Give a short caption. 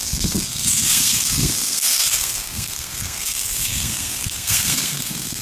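Steaks sizzling on a flat stone slab heated by an open wood fire, a steady hiss with the fire crackling and popping underneath.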